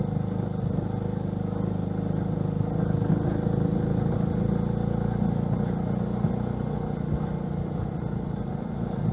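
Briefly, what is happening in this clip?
TVS XL 100 moped's small single-cylinder four-stroke engine running steadily while riding over a gravel road, with tyre and chassis rattle and a few sharp jolts over bumps.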